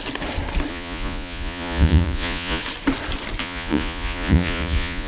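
Trek Supercaliber mountain bike ridden over a rough forest trail: a steady rustle of tyres on the ground with scattered clicks and rattles, and heavier low thumps about two seconds in and again past four seconds.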